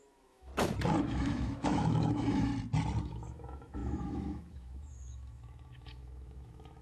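Lion growling and roaring. It starts abruptly about half a second in, is loudest over the next few seconds, then carries on as a lower, quieter rumble.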